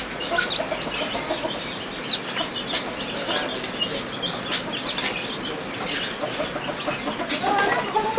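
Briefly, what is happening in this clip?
Mother hen clucking to her chicks in short, repeated clucks, with the chicks' higher peeps among them.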